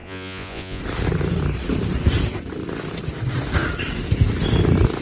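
Abyssinian cat purring close to the microphone, the purr swelling and fading over and over.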